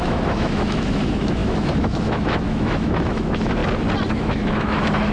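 Wind buffeting the microphone of a camera on a towed inflatable tube, with water splashing and slapping against the tube as it skips across a boat's wake. A steady low hum runs underneath.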